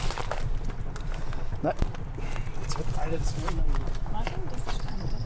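A car door being opened, with a single sharp click of the latch about one and a half seconds in, among low voices.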